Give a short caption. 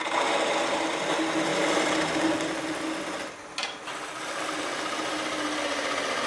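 A turning tool cutting the spinning London plane wood on a lathe, thinning the narrow neck where the piece meets the chuck. The cuts come in stretches.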